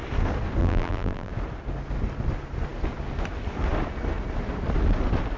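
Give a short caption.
Wind buffeting the microphone in uneven gusts aboard a sailboat under sail, with the rush of sea water along the hull underneath.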